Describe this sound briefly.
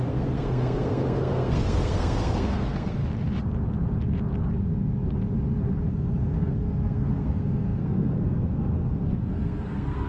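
Mercury Optimax two-stroke outboard running at cruising speed, a steady whining engine note under the rush of wind and water on the microphone.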